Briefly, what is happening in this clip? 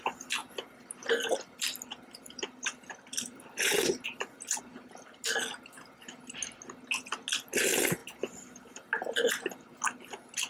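Close-miked chewing and wet mouth sounds of a person eating seared scallops in sauce and sipping sauce from a wooden spoon. There are many small clicks.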